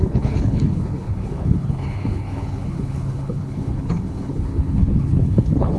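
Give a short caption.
Boat engine running with a steady low drone, with wind buffeting the microphone.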